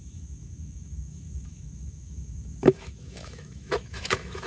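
A few sharp knocks in the soil from digging for earthworms: the first and loudest about two and a half seconds in, then four more over the next two seconds.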